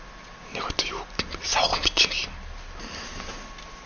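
Soft whispering close to the microphone, in a few short breathy phrases, with a couple of faint clicks about a second in.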